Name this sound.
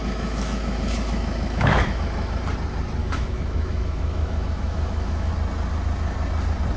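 engine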